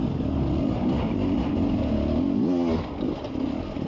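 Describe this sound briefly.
Beta RR 300 two-stroke enduro engine worked at low revs over rough ground, its pitch rising and falling with short blips of the throttle.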